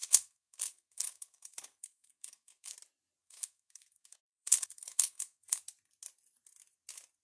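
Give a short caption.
A 3x3 twisty puzzle cube with ring-patterned faces being turned by hand during a solve: its plastic layers click and scrape in quick bursts of turns, with short pauses between them.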